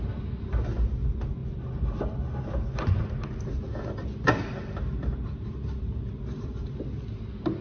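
Scattered clicks and knocks of a clip-removal tool and plastic trim being handled under a car's trunk lid, with one sharp click about four and a half seconds in and another near the end.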